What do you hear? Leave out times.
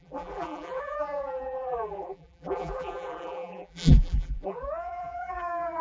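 Grey kitten yowling: three long, drawn-out cries, the first falling in pitch, with raspy stretches between them.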